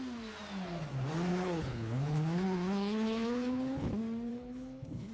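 Škoda Fabia rally car's engine passing close through a corner. The revs drop twice as it brakes and shifts down, then climb steadily as it accelerates away, with two sharp cracks about three and a half and four and a half seconds in.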